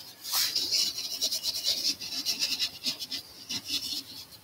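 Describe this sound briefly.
Small paintbrush scratching and dabbing oil paint onto canvas in quick, short, repeated strokes.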